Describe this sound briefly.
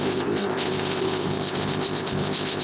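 Hand sharpening stone rubbed back and forth along the steel edge of an axe head cut from a circular saw blade, a steady rasping hiss over a low steady hum.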